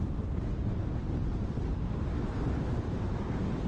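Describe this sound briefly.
Steady low road rumble of a car driving along, tyre and engine noise blended, with wind buffeting the microphone.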